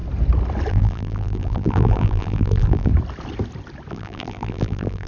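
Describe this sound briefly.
Water splashing and dripping around a kayak as it is paddled, over a low wind rumble on the microphone.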